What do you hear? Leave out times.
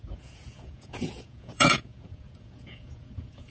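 Fork clinking against a plate while eating: a handful of sharp, irregular clinks.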